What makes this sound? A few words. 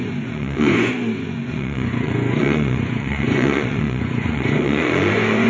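motorcycle engine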